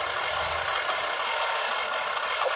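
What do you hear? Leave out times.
RC excavator's small electric motors whining as it works its boom and bucket in the dirt, with lower tones gliding up and down.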